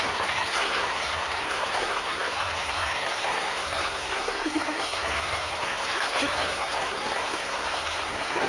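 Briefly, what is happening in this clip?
Shallow stream flowing and trickling over rocks, a steady babbling.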